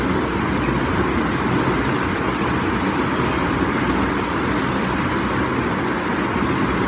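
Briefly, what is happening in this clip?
Steady background whooshing noise with a low hum underneath, unchanging throughout.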